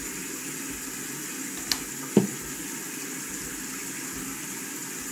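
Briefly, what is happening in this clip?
Bathroom sink tap running steadily.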